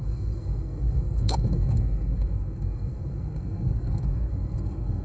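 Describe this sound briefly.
Car driving, heard from inside the cabin: a steady low rumble of road and engine noise.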